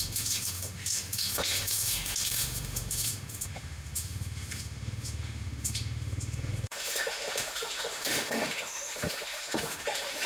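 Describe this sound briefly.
Water splashing and trickling, with scattered sharp clicks and knocks.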